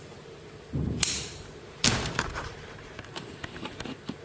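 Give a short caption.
Custom folding knife with a D2 steel blade and a Ti 6-4 titanium frame lock being opened.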